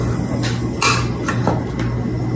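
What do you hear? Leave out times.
A few light clicks and taps of a metal cake server against a glass baking dish as a slice is worked loose.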